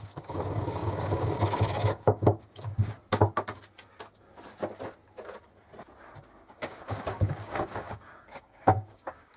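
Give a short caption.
Sandpaper rubbed back and forth over a small painted metal tin, scuffing off its red paint. There are long stretches of steady scraping.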